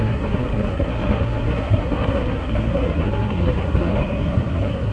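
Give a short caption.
BMW F650GS Dakar's single-cylinder engine accelerating.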